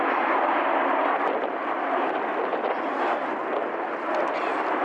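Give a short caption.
Kawasaki T-4 jet trainers' twin turbofan engines passing overhead in formation with a broad rushing jet noise.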